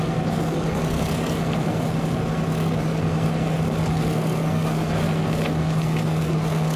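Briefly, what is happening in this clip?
Truck engine drone heard from inside the cab of a gravel truck driving on a wet road, steady.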